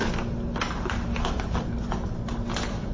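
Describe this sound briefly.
Potato chips being crunched while chewed, with crinkling of the foil chip bag: irregular clusters of sharp crackles with pauses between them.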